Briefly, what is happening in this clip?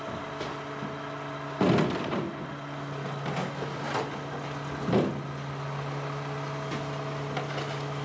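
Mack LR garbage truck engine idling steadily.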